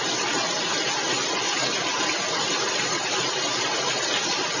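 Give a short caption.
Steady rain falling on a tiled roof.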